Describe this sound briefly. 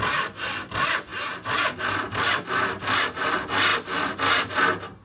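Handsaw cutting across the ends of reclaimed wood boards to trim them flush.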